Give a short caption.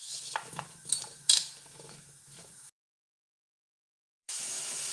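Tongs clicking and scraping against a ceramic bowl as salted raw potato chips are tossed, with a few sharp knocks.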